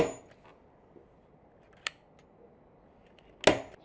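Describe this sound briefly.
Hand-held manual staple gun firing staples through upholstery fabric into a chair seat.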